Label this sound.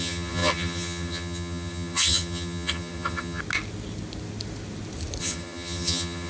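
pop-it toy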